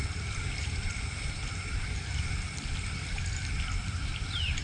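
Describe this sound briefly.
Outdoor background noise: a steady low rumble.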